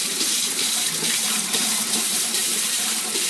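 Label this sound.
kitchen faucet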